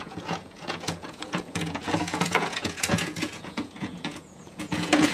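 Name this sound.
watering can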